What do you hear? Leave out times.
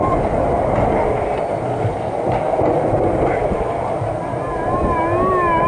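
Spider amusement ride running, heard from a rider's seat.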